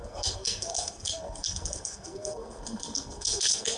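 A Persian cat chewing a rat: faint, irregular crunching clicks, with the loudest ones near the end.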